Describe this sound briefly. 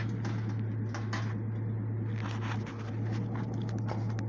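Raccoon in a wire cage trap growling with a low, steady rumble.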